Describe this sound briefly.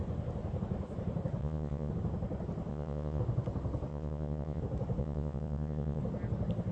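Boeing Chinook tandem-rotor helicopter flying.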